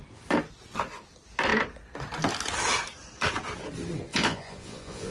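Small plastic slime tubs clicking and knocking together as they are handled, and a tub's lid being worked at with rubbing and rustling. The clicks are irregular, with the loudest near the end.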